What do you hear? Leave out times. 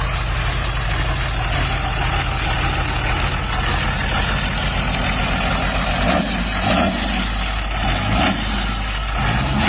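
Cummins turbo-diesel engine in a Hummer H1 idling steadily.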